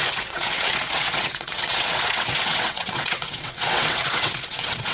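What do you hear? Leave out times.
Thin plastic bag crinkling as a model-kit runner is handled and taken out of its bag.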